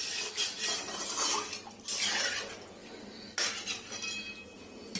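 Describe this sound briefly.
A flat metal spatula scraping and knocking against a metal kadai as watery curry is stirred, in irregular clusters of clinks and scrapes.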